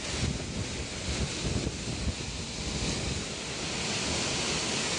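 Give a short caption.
Typhoon winds and driving rain, gusting up and easing again, with heavy wind buffeting on the phone's microphone.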